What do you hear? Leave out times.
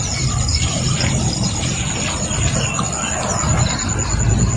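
Birds chirping over a steady, high insect drone.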